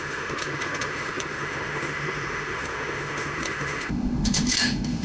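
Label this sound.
clecos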